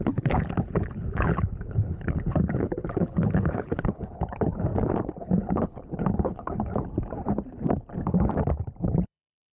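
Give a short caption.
Water sloshing and splashing around a camera carried at the waterline by a wading angler, with the camera dipping in and out of the surface.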